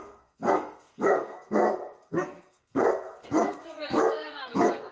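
Basset hound barking over and over at a heart-shaped foil balloon, about two deep barks a second, with one longer, drawn-out bark about four seconds in.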